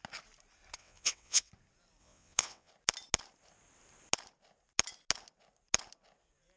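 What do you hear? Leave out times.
Semi-automatic pistol fired close to the microphone.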